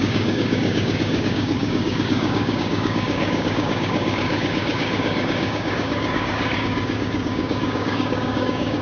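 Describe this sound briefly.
GE AC4400CW locomotive's 16-cylinder FDL diesel engine running steadily as it pulls a freight train away, slowly fading.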